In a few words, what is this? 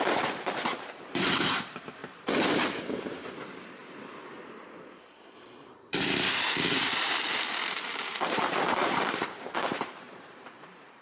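firework cake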